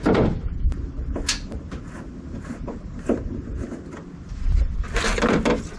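Plastic hood bug deflector being pried and pulled off the front edge of a pickup truck's hood: scattered clicks and knocks, then a louder clatter about five seconds in as it comes free.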